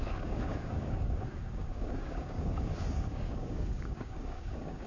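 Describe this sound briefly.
Wind buffeting the microphone of a camera carried by a rider sliding down a groomed snow track, a steady low rush.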